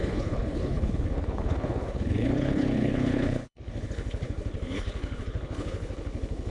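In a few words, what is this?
motorcycle engine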